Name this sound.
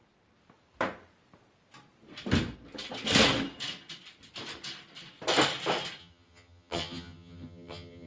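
washing machine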